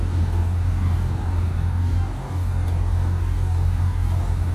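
A tour pontoon boat's outboard motor running steadily at low speed, a constant low drone with water washing beneath it.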